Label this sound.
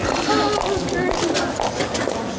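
footsteps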